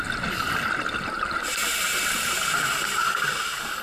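Underwater sound picked up through a camera housing: a scuba diver breathing through a regulator, with a hissing breath lasting about two seconds starting near the middle, over a steady high whine.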